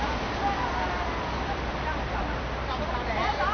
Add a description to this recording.
Tourists, Forest and Wind, Zoom H2n MS+XY